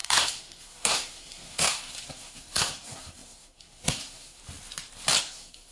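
A large parcel's packaging being cut and torn open: about nine short, sharp strokes, roughly one every three-quarters of a second.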